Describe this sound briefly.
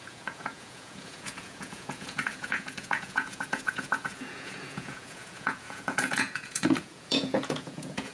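Small metal clicks and clinks of screws and parts being handled on a die-cast metal antenna housing.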